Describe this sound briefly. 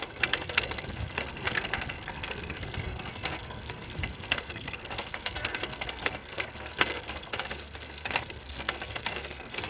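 Irregular clattering and rattling from an electric unicycle and its low camera mount rolling over paving stones, over a low rumble.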